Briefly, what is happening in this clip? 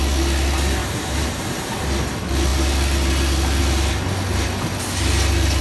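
Automated assembly-line machinery running: a steady hiss with a few short louder surges, like compressed air venting.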